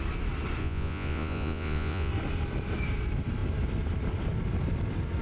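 Steady street noise of road traffic, a loud even rumble with no distinct events, following a brief dropout right at the start.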